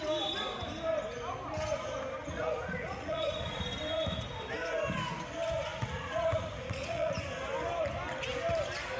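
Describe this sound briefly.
A basketball being dribbled on a hardwood gym floor during a game, with sneakers squeaking and players calling out.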